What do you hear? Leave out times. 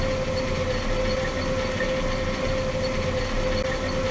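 John Deere combine harvester running.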